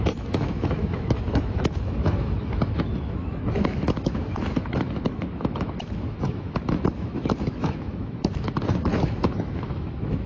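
Fireworks display: aerial shells bursting in a dense, irregular string of sharp bangs and crackles over a continuous low rumble.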